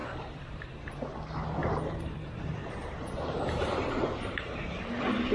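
Beach ambience: a steady noise of wind and surf with a faint low drone underneath and a few light clicks.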